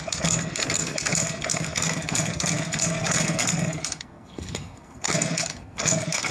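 KTM 50 Senior mini dirt bike's two-stroke engine sputtering roughly, then dying about four seconds in. It fires briefly twice as it is kicked over again. The rider takes it to be a little flooded.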